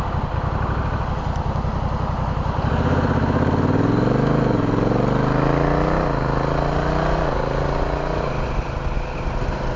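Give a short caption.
Honda Rebel 1100 DCT's parallel-twin engine pulling away and accelerating.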